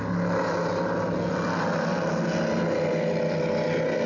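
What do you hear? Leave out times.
MTI 40 offshore racing powerboat running flat out across the water, its engines giving a loud, steady drone whose pitch shifts slightly as it passes.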